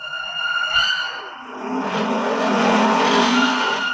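A police jeep's engine growing louder as it drives up, swelling from about two seconds in, over a steady high tone held underneath.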